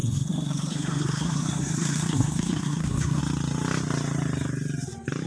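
Motorcycle engine running steadily, breaking off near the end with a short rising sound.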